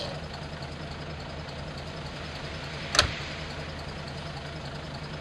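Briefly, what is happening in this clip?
Noto Railway NT100-series diesel railcar's engine idling steadily at a standstill.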